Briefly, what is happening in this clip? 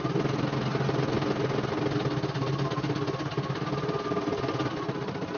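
CNY E900 computerized embroidery machine stitching a design: a steady, rapid needle rhythm with a higher whine that comes and goes.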